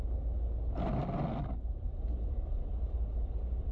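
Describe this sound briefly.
Car cabin noise while driving on a snow-covered road: a loud, steady low rumble of engine and tyres.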